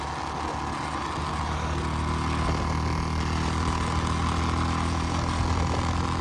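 Royal Enfield Bullet motorcycle's single-cylinder engine running at a steady pace on the ride, with wind and road noise. The engine note settles and holds steady about one and a half seconds in.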